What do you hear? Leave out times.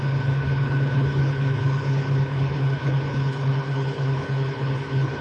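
Creality Ender 3 V2 3D printer printing: a steady motor hum and whir as the print head moves, with a thin high whine held throughout.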